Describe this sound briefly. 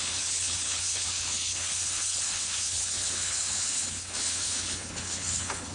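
Miniature ride-on steam locomotive hissing steadily as steam escapes, with a jet of steam and water spraying out from low on the engine.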